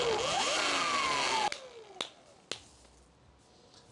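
Electric dirt bike's mid-drive motor and chain spinning the lifted rear wheel: a whine that dips, climbs and falls again with the throttle, just after encoder calibration. It cuts off about two seconds in, followed by three sharp clicks about half a second apart.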